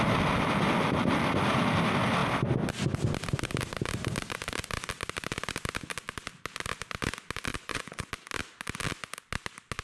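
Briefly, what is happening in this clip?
Consumer firework fountains burning.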